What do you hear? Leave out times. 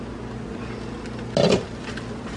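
Scattered knocks and clinks of cookware as a pan and its glass lid are handled on a glass-top electric stove.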